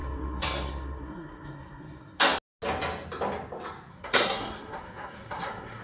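Scattered knocks and clanks from hands working on a truck's rear axle, loudest about two and a half and four and a half seconds in. A low hum underneath stops about one and a half seconds in.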